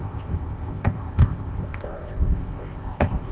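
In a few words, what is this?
room tone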